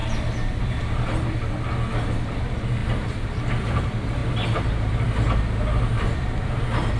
分水嶺社區活動中心, Manzhou Township - On the tribe roadside
On the tribe roadside, Bird sound, Traffic sound
Manzhou Township, 200縣道